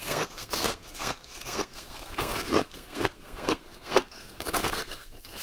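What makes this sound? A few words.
ice chewing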